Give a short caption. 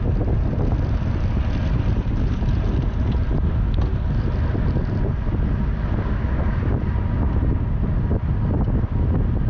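Steady wind noise buffeting a bike-mounted camera's microphone while riding at speed with a road-cycling group, with road and tyre noise underneath.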